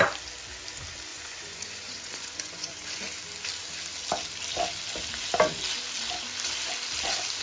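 Raw chicken pieces sizzling in oil with sautéed garlic and onion in a nonstick wok, stirred with a wooden spoon that scrapes and knocks against the pan now and then. The loudest knock comes right at the start.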